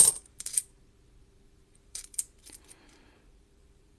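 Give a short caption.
Australian 50-cent coins, twelve-sided and cupronickel, clinking against one another as they are handled in a stack in the fingers. About a dozen sharp metallic clinks, each with a brief high ring, come at uneven intervals.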